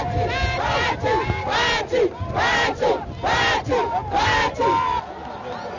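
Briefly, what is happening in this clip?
A crowd cheering and shouting excitedly, many high voices crying out together in rising-and-falling calls.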